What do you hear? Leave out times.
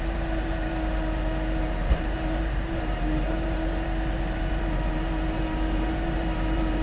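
Timber truck's diesel engine running at a steady raised speed to power its truck-mounted crane, a constant hum with a low rumble whose pitch dips slightly several times as the crane works.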